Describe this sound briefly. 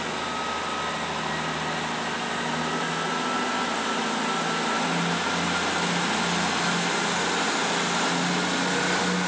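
A Class 158 diesel multiple unit pulling away under power.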